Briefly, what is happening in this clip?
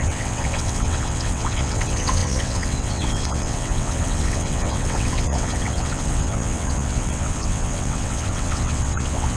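Steady low rumble and hiss of a bass boat on calm water, with a faint steady high whine throughout and a few faint high chirps.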